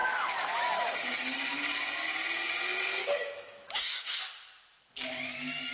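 Loud, drill-like buzzing noise through the PA, most likely made into the handheld microphone by the centre performer, that cuts off about three seconds in, bursts briefly, fades, and comes back suddenly near the end. Audience screaming and cheering rises over it at the start and the end.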